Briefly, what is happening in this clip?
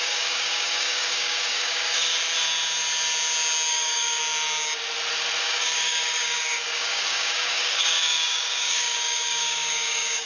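Angle grinder with a homemade disc rebuilt from two cracked discs.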